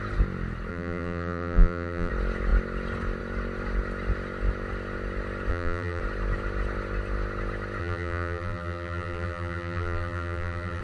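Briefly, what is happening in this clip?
Yamaha R15 V3's 155 cc single-cylinder engine, heard from the rider's seat.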